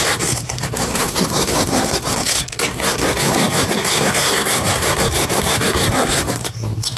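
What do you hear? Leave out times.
Hand saw cutting through a wooden branch in quick back-and-forth strokes.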